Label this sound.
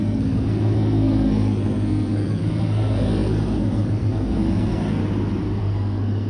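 diesel train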